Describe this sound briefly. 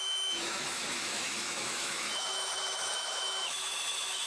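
Power drill boring holes into the solid steel of a forklift fork with a twist bit. The motor whines steadily under load with a grinding cutting noise.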